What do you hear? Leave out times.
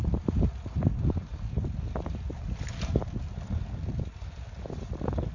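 Wind buffeting the microphone from a moving vehicle, coming in loud, irregular gusts over a steady low rumble.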